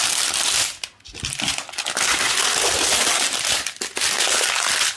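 Strip of joined plastic zip-top bags of diamond painting drills crinkling and crackling as it is unrolled and spread out, with a short lull about a second in.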